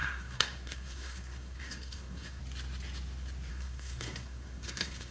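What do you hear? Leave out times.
A strip of paper being torn slowly by hand in short pulls: a run of small crackles and ticks, tearing out a rounded shape.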